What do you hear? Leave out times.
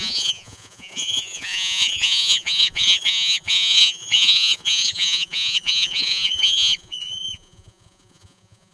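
Juvenile ospreys calling.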